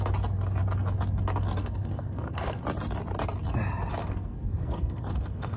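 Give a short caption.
Hand tubing cutter being turned around 3/4-inch copper pipe, its cutting wheel scoring the copper with repeated metallic clicks and scraping.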